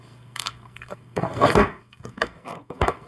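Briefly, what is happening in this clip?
Plastic 3x3 Rubik's cube being handled and turned by hand.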